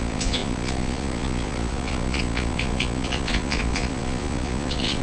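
Irregular light clicks and crinkles of a soft metal paint tube being folded over and crimped shut with canvas pliers.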